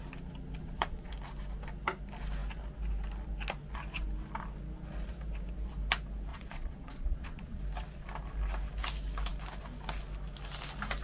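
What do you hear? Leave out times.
Small plastic model parts handled and pressed together by hand: scattered light clicks, taps and rustles over a steady low hum.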